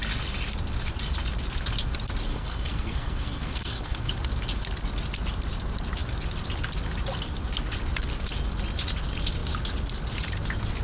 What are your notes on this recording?
spring waters, drops, trickling